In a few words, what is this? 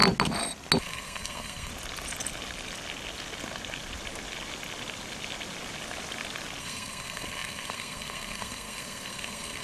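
mortar and pestle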